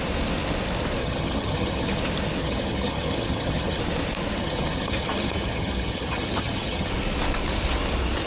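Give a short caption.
Wood fire crackling in the firebox of a cinder-block barrel boiler.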